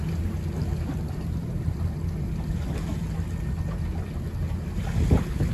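Wind buffeting the microphone aboard a boat on choppy water, a steady low rumble with water splashing; a louder gust or splash about five seconds in.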